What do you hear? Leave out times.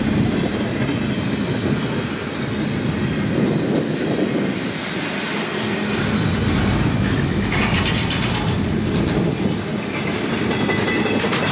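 Double-stack intermodal freight cars rolling past: a steady low rumble of steel wheels on rail.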